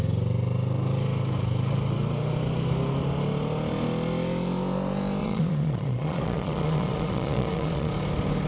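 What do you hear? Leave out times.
2007 Kawasaki Ninja 650R's parallel-twin engine pulling under throttle.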